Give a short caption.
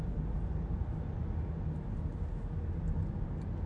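Steady low rumble of engine and road noise heard inside the cabin of a car on the move.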